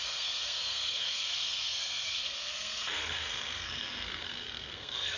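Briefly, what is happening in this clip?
Angle grinder with a cutoff wheel cutting through quarter-inch steel flat bar, a steady high-pitched grinding.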